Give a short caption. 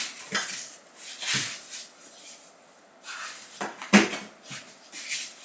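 Two cats play-wrestling on a flattened cardboard box on a hard floor: clusters of scrabbling, scraping and light thuds from their paws and claws on the cardboard and floor, with short pauses between scuffles.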